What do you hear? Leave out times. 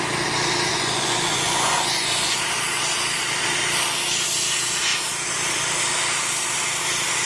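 Handheld spot sandblaster gun blasting abrasive grit against a rusty steel truck frame.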